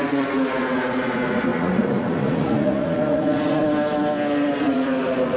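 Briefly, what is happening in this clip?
Racing motorcycle engines running at high revs, several steady engine notes heard together.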